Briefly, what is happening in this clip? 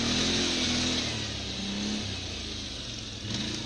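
ATV engine running under load on a snowy trail, its pitch rising and falling again and again as the throttle is opened and eased off. Several stretches of loud hiss come in over the engine as the quad speeds up.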